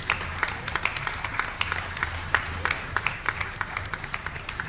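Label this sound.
applause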